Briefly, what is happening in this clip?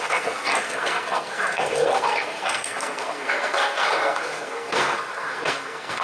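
Excited pet dogs making short scattered calls.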